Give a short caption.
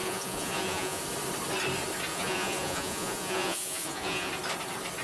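Steady rush and hiss of steam in a steam locomotive's cab, with a faint steady hum underneath.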